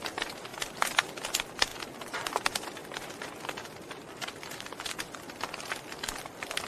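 Wood fire crackling in a fireplace: irregular sharp pops and snaps over a faint hiss, with one louder pop near the end.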